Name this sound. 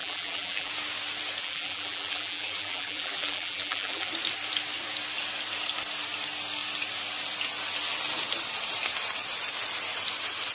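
frying food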